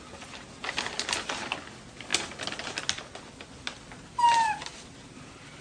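Plastic bag rustling and crinkling in two stretches as a baby monkey rummages in it, then one short, high squeak from the monkey, falling slightly in pitch, about four and a half seconds in.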